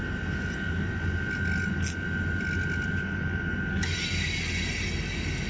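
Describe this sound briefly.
Fried ice cream machine running: its refrigeration unit hums steadily.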